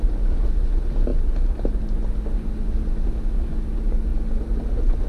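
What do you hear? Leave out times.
Jeep Wrangler running steadily as it drives off-road: a constant low rumble of engine and drivetrain with a faint steady hum over it.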